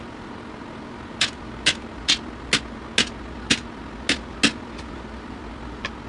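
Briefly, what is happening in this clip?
Manual staple gun firing staples through carpet-like fabric into a wooden board.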